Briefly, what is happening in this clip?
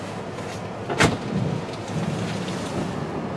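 Steady hum of a car idling, heard from inside the cabin.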